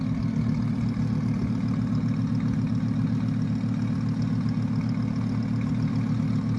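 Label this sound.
car engine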